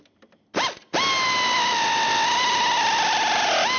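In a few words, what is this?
power driver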